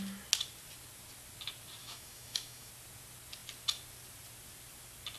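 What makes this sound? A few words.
paper handling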